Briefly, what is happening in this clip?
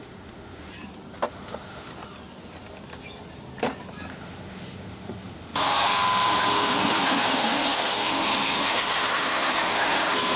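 Electric pressure washer running, its jet spraying water into the plastic wash tub of a semi-automatic washing machine.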